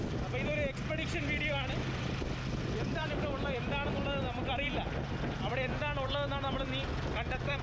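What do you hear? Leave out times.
Car engine running steadily, heard from inside the vehicle, under people's voices.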